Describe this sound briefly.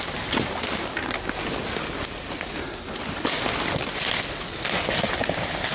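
Leaves rustling and twigs cracking as people push on foot through dense undergrowth, in many short sharp crackles.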